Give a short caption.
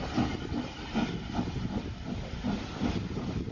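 SR S15 class 4-6-0 steam locomotive pulling a train away from a station, its exhaust beats quickening as it gathers speed, heard from an open carriage window. Later the beats merge into a steady rumble with the carriage wheels clicking over the rail joints.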